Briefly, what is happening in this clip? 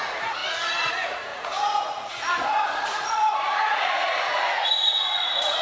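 Young footballers and onlookers shouting and calling out across the pitch, with dull thuds of a football being kicked.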